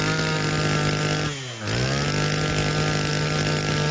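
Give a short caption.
Maruyama 32cc two-stroke brush cutter engine running steadily at high revs.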